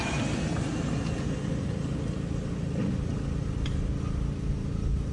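A small engine running steadily with a low hum: the water pump draining the flooded bunkers. About four seconds in there is a single sharp click of a golf club striking the ball on a short pitch shot.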